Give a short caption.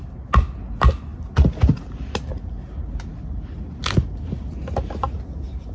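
Batoning: a wooden baton knocking on the spine of a knife driven into dry wood, splitting it into thin kindling. Two strikes.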